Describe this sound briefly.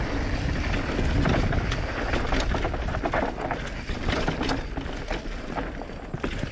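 Downhill mountain bike ridden fast down a dirt trail: a steady rush of wind over the camera microphone and tyres on dirt, broken by frequent knocks and clatters as the bike hits bumps.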